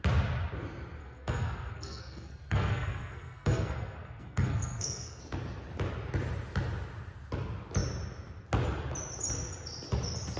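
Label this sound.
basketball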